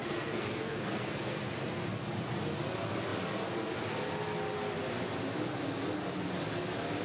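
Several demolition derby cars' engines revving together in a dense, overlapping din, their pitches rising and falling as the cars push against one another.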